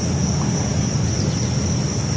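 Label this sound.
insects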